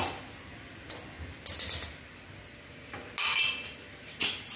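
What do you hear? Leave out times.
Aluminium murukku presses clanking as they are handled.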